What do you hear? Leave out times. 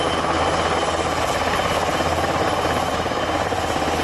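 Airbus NH90 TTH helicopter's twin turboshaft engines and rotors running on the ground: a steady turbine whine over continuous rotor noise.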